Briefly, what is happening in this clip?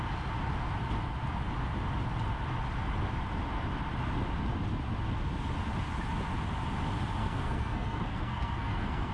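Wind noise on a GoPro microphone carried on a road bicycle at racing speed: a steady, loud rush of air, with a thin steady tone just under 1 kHz running through it.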